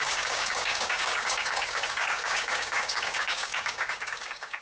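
Small audience applauding: a fairly faint patter of scattered hand claps that thins out and fades away near the end.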